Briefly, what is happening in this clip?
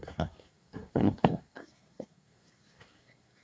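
Sheet of paper rustling and crinkling as it is folded and its creases pressed flat by hand, with scattered small clicks and a few louder spells of crackling.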